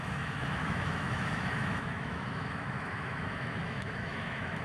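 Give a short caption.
Propane weed-burner torch burning steadily, a continuous loud rushing hiss of the gas flame as it scorches grass.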